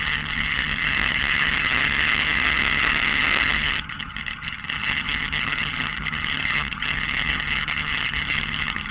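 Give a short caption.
Off-road vehicle's engine running as it drives along a rough dirt trail, with a steady loud hiss over the engine note.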